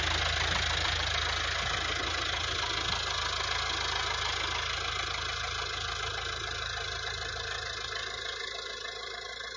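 Tractor diesel engine running steadily, growing quieter over the last few seconds.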